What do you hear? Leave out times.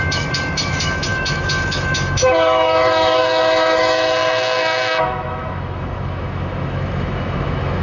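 Loram rail grinder's horn sounding the grade-crossing signal: two long blasts, a short one and a final long one, over a diesel engine's rumble and the steady ringing of crossing bells.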